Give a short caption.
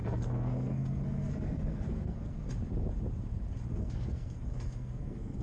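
Wind rushing over the microphone and road rumble from a moving electric bike.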